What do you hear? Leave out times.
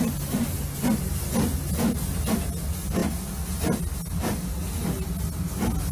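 Steam locomotive hissing steam.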